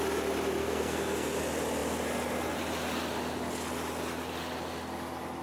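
Outboard motor of a small aluminium launch running steadily, with wind and water noise; it slowly gets quieter over the last few seconds.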